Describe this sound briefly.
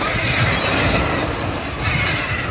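A large flock of gulls calling, many overlapping, repeated cries, over a steady low rumble of wind and surf.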